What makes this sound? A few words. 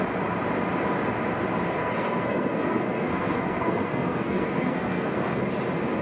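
train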